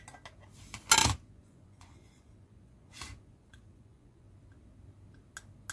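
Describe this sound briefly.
Plastic parts of a 1:8 scale model car door handled and fitted together: scattered light clicks and taps.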